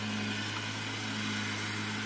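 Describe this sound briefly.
Car engine idling, heard from inside the cabin: a steady low hum with an even hiss over it.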